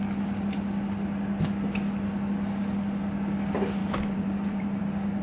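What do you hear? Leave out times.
A steady low hum, with soft wet squishing and scattered light clicks and taps as salmon flesh is pulled off the bones by hand on a wooden cutting board.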